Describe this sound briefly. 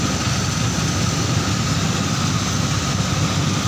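Engine-driven corn milling machine running steadily at constant speed, with a faint steady whine above its noise.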